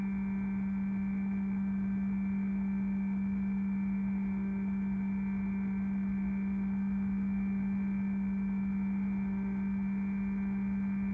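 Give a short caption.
Bixler v1.1 model plane's electric motor and pusher propeller running at a steady throttle, a constant hum with no change in pitch, heard from the camera on the plane with wind rush underneath.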